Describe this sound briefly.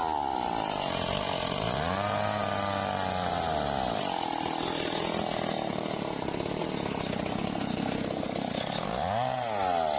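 Stihl MS 381 two-stroke chainsaw cutting through a felled teak log, the engine running at high revs under load.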